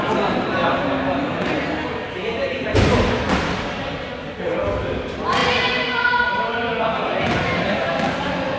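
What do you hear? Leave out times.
Voices and shouts of players echoing in a large sports hall, with balls bouncing and thudding on the court floor now and then.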